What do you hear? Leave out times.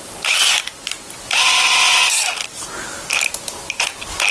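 Power drill boring a hole through a wooden panel, starting and stopping several times.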